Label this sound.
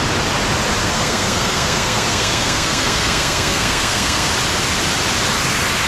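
waterfall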